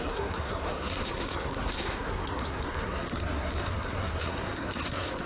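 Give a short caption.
Light, scattered jingling and clinking of a baby's silver anklet bells and bangles as it moves, over a steady low hum.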